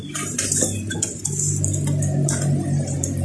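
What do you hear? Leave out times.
Open wood cooking fire burning: scattered crackles and snaps over a steady low rumble of flames, with a few knocks as pieces of split firewood are laid onto the fire.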